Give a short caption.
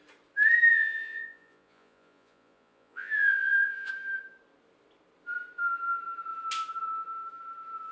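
A man whistling a slow tune of four long notes.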